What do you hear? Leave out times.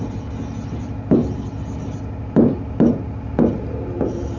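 A marker writing on a whiteboard: about seven short, sharp taps as the tip strikes the board, with faint scratching in between.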